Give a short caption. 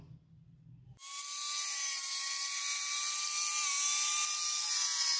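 A crow caws a few times and metal parts click as they are handled.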